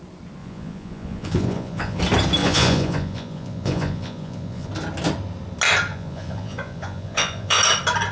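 Dishes being unloaded from a dishwasher: the wire rack rattling and cups and plates knocking and clinking as they are lifted out. This begins about one and a half seconds in as a series of separate clatters, the sharpest near the middle and toward the end.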